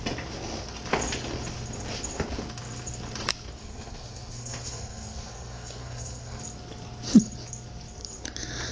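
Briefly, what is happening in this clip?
A basset hound and a cat play-fighting on a blanket-covered couch.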